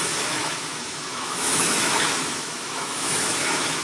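Air-resistance rowing machine's fan flywheel whooshing faintly, swelling with each drive stroke, twice about a second and a half apart.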